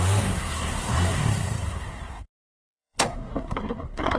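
Motorcycle engine revving, cutting off abruptly about two and a half seconds in. After a brief silence, a few sharp clicks and a short tone begin.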